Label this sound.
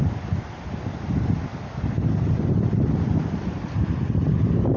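wind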